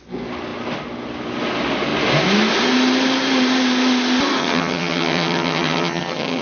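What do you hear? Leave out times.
High-speed countertop blender puréeing coconut flesh, soaked dates and almond milk into a thick coconut yogurt.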